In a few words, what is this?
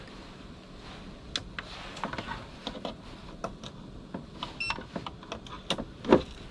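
battery charger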